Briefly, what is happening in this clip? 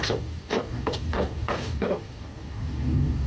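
Cooking sounds at a gas stove: scattered clicks and knocks as the burner knob is handled and turned, over a low steady rumble.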